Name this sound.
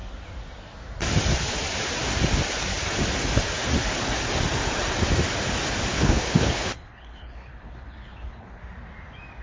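stream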